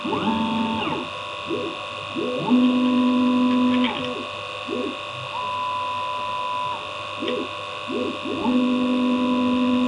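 Mecpow X4 Pro diode laser engraver at work: its stepper motors whine in short moves of about a second each, the pitch rising as the head speeds up and falling as it slows, over the steady hum of the machine's fans.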